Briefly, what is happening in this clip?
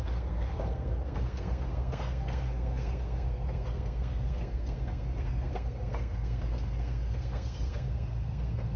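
Diesel freight train going by: a loud, steady low engine rumble with rail cars clicking and knocking.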